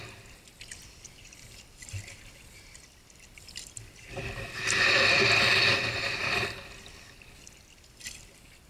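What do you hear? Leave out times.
Sea kayak paddled through shallow water: faint paddle drips.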